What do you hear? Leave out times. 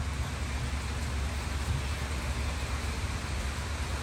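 Steady rain falling, an even hiss with a constant low rumble underneath.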